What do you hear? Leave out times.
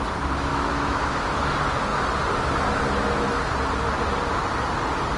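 Steady road traffic noise: a continuous wash with a low rumble.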